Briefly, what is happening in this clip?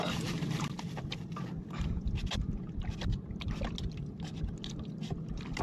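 Scattered knocks and taps aboard a small wooden fishing boat at sea, over a steady low hum.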